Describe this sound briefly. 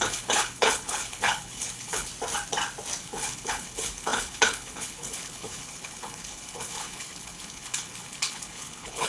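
Fried rice sizzling in a wok-style frying pan while two metal spoons stir it and scrape against the pan. It starts as a faint steady hiss.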